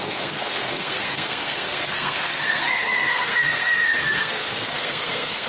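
Steady hiss of a thin waterfall splashing into a pool, with one long pitched call from a bird about two and a half seconds in, lasting nearly two seconds.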